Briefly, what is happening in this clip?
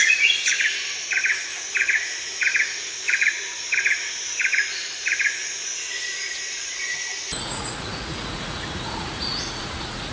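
Nature ambience of birds and insects.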